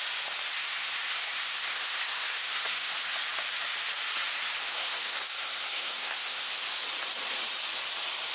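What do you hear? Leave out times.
Sliced bacon sizzling on a hot flat-top griddle: a steady hiss with no breaks.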